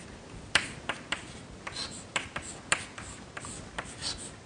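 Chalk writing on a blackboard: a run of irregular sharp taps and short scratchy strokes as the letters and symbols are drawn.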